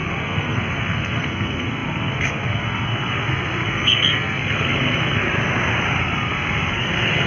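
Steady wash of road traffic noise mixed with the indistinct murmur of a crowd on foot, with two quick high-pitched chirps about four seconds in.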